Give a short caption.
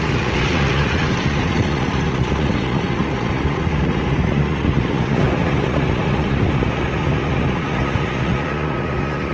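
Motorcycle engine running steadily under way, with wind and road noise on the microphone.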